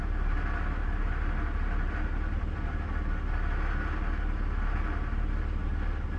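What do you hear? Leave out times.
Car engine idling, heard from inside the cabin: a steady low rumble with an even hiss above it.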